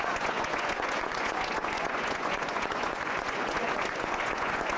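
Audience applauding: many hands clapping in a dense, steady patter, with some voices calling out among it.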